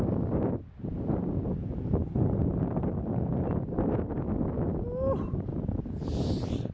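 Wind buffeting the microphone, a steady low rumbling rush, with a short rising voice-like sound about halfway through and two brief hissing bursts near the end.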